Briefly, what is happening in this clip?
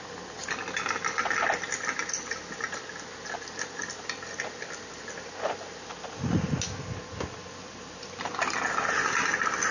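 Water gurgling and trickling through the glass chambers of a Stündenglass gravity bong as it is turned over, in two spells, with a short dull thump in between.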